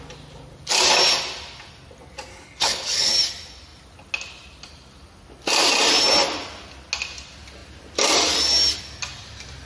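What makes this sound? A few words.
impact driver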